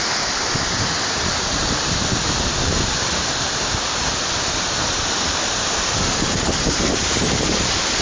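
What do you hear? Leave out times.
Waterfall plunging down a rock face.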